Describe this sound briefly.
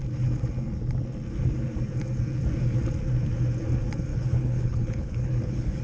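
Ride noise from a camera mounted on a mountain bike rolling along a gravel forest road and dirt singletrack: a steady rush of wind and tyre roll with a low hum, broken by scattered clicks and knocks as the bike goes over bumps.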